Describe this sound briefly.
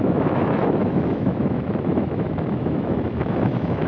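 Wind buffeting the microphone of a phone recording from a moving vehicle: a loud, steady rushing noise with the vehicle's running and road noise underneath.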